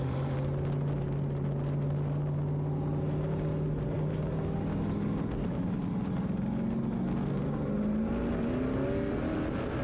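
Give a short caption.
Pro Truck race truck's engine heard from inside the cockpit, under way in a race.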